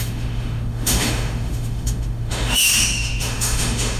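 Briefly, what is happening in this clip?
Light clicks and knocks of things being handled off-camera.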